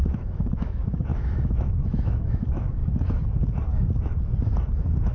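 A horse galloping on grass turf: a steady, rhythmic run of hoofbeats, heard from the rider's helmet over a steady rush of wind on the microphone.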